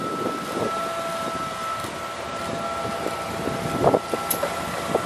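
Yale Veracitor 60VX forklift's propane engine running steadily, with a steady high-pitched whine over it and a few short clatters near the end.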